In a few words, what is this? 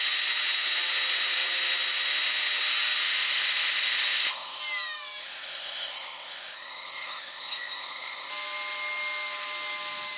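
power tools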